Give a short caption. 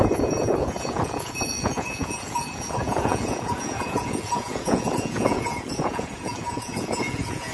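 Ponies' hooves clip-clopping irregularly along the trail as riders pass.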